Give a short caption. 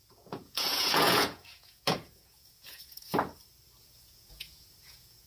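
Carburetor parts handled on a workbench.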